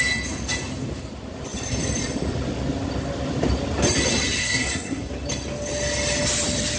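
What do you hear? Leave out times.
Class S11 express diesel multiple unit running along the track, heard at the open carriage side: a steady rumble and clatter of wheels on rails, broken by repeated short spells of high-pitched wheel squeal as it runs over curves and points.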